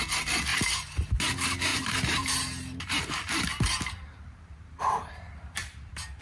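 Folding bow saw cutting through a log of wood in quick back-and-forth strokes, stopping about three and a half seconds in. A few single knocks follow near the end.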